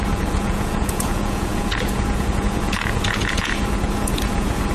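A few scattered keystrokes on a computer keyboard as figures are typed in, over a steady low electrical hum.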